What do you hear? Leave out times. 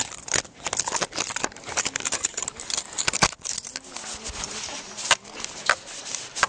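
Handling noise from a camera being held and fumbled with fingers over the microphone: irregular rustling and scraping with many sharp clicks and knocks.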